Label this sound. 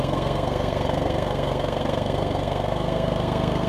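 small engine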